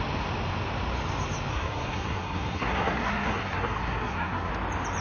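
Street ambience: steady traffic noise from a city road, slightly louder from about halfway, with two short runs of high chirps.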